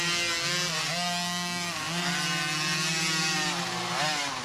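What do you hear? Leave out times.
Small youth dirt-bike engines revving, rising and falling in pitch again and again.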